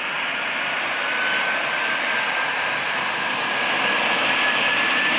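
Four-engined Airbus A340 with CFM56 turbofans on final approach at approach power, its jet noise growing steadily louder as it nears. A thin engine whine rides on top and rises slightly in pitch.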